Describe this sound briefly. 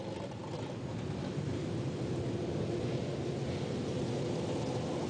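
Vintage race cars' engines rumbling as the cars drive past one after another on a dirt track.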